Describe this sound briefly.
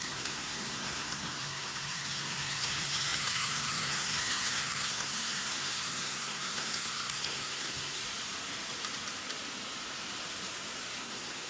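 N-gauge model trains running on plastic viaduct track.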